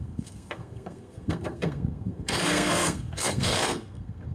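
Cordless impact gun with a 10 mm socket run in short bursts on a grille nut: one burst of about half a second, then two shorter ones. The mechanic takes this fastener for stripped.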